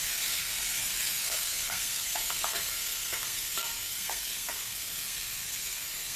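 Marinated mutton liver pieces sizzling in hot oil on a flat griddle (tawa), the sizzle starting as the pieces are tipped in and staying steady. A few short clicks come between about one and a half and four and a half seconds in.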